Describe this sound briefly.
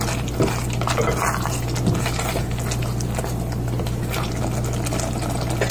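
Thick mutton curry simmering in a ceramic casserole dish, with a spoon stirring it and clinking against the dish now and then.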